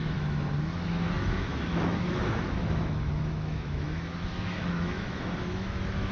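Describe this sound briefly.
Polaris 850 Pro RMK snowmobile's two-stroke twin engine running under way, its drone dipping and swelling with the throttle.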